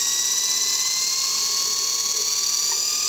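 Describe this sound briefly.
Small electric fixed-pitch RC helicopter (Hummingbird FP) spooling up.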